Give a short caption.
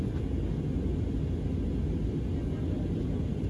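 Steady low roar inside the cabin of an Airbus A320neo in flight: the engines and airflow heard from a window seat over the wing, with no change in level.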